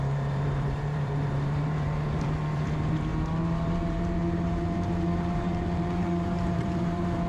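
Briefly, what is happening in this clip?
Small pull-start outboard motor driving an inflatable boat at speed.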